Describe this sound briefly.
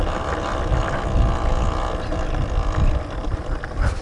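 Talaria Sting R MX4 electric dirt bike riding a dirt trail: a faint steady motor whine over wind rumble on the microphone.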